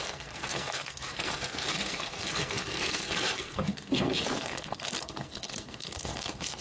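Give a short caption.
Plastic mailing bag being torn open and crumpled by hand, an irregular run of crinkling and rustling.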